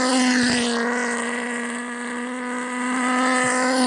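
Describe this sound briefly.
Hz-tuned pulse jet engine with a 1-inch combustion chamber, driving a tether car around its circle: a steady, unbroken buzz on one fixed pitch with many overtones.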